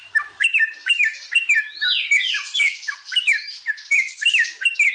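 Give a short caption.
Yellow-vented bulbul singing a long, fast run of short sliding chattering notes.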